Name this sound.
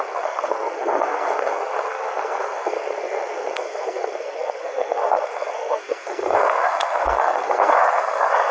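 golf club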